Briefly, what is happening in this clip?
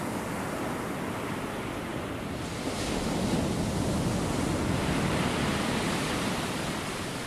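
Sea waves washing onto a shingle beach, with some wind.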